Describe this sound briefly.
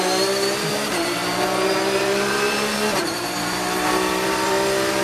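Porsche 991.2 GT3 Cup's naturally aspirated flat-six heard from inside the cockpit: running near full revs.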